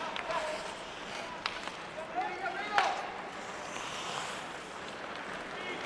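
Ice hockey arena ambience: a low murmur with faint, distant shouts from players and spectators, and a couple of sharp clacks, one about one and a half seconds in and another about two and a half seconds in, as the puck is played.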